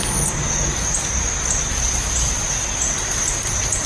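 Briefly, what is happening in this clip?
A steady, high-pitched insect trill, faint.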